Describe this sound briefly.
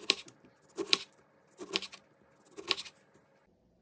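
Kitchen knife cutting vegetables and lemon on a wood-fibre composite cutting board.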